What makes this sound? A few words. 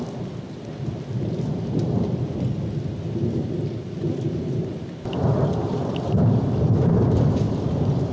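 thunder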